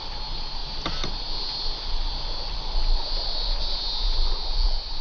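Steady high chirring of insects, with a low, steady rumble underneath and a single sharp click about a second in.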